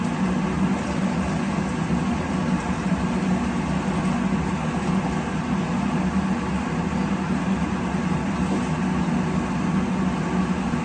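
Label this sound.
hum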